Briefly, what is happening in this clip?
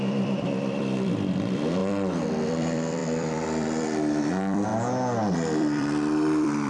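Volkswagen Polo R WRC rally car's 1.6-litre turbocharged four-cylinder engine idling steadily.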